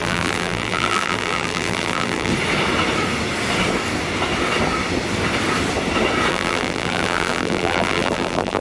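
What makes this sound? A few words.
freight train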